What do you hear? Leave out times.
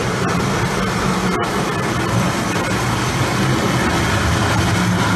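1935 Lionel Red Comet O-gauge electric toy train running on three-rail tinplate track: a steady motor hum with the rattle and rumble of its wheels.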